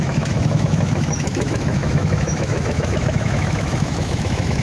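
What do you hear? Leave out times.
Engines of several old farm tractors running as the tractors drive slowly past one after another: a steady, low, pulsing chug.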